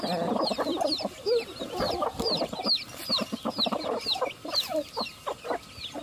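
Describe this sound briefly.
A flock of free-range chickens clucking as they feed on scattered grain.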